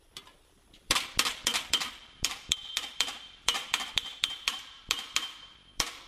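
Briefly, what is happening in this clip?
Hammer and hand dolly striking the tack welds of a thin steel panel.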